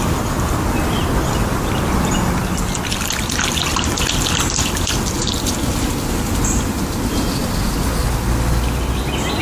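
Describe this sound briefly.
Shallow creek water trickling steadily over a riffle, with small birds repeating short high chirps.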